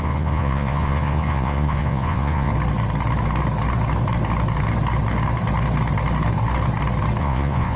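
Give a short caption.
Cammed fifth-generation Chevrolet Camaro SS's 6.2-litre V8, with a Texas Speed stage 4 camshaft and full bolt-ons, idling steadily with no revs.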